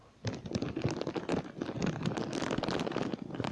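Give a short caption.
Thin clear plastic bag being crinkled and scrunched in the hands, close to the microphone: spells of dense crackling with sparser crackles in between.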